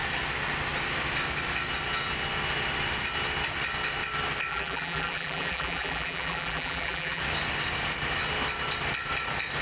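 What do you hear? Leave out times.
Small stationary engine running steadily as it drives a drilling rig.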